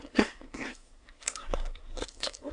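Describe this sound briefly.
Close-miked eating: a slice of bread dipped in tomato-and-egg sauce with stretchy cheese being bitten and chewed, with wet, sticky mouth sounds and crunches.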